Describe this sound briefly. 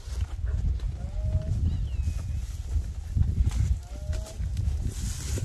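Gusty wind buffeting the microphone in a Nelore cattle herd, with cattle mooing now and then.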